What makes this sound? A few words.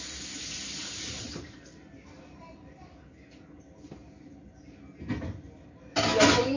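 water tap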